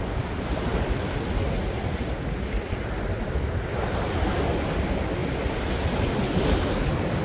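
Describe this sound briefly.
Winter sea waves surging and breaking on a rocky shore, with wind buffeting the microphone.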